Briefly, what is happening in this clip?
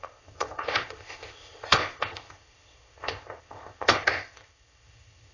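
Hard plastic toy track pieces clacking and knocking against each other and against a plastic playset as they are handled and fitted into place.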